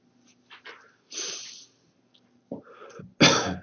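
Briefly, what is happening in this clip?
A person sneezing.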